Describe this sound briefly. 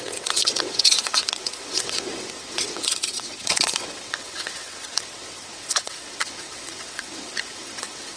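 Paper and cardboard packaging being torn open and crinkled by hand as a sharpening stone is unwrapped. Irregular crackling with scattered sharp clicks.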